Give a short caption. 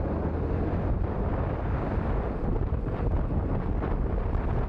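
Wind buffeting the microphone of a camera on a moving motorcycle: a loud, steady low rumble that swells and eases in gusts, with the ride's road and engine noise buried under it.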